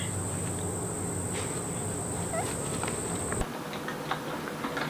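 Steady high-pitched insect buzz over a low outdoor rumble, which cuts off suddenly about three and a half seconds in. It gives way to quieter room hiss with a few faint clicks.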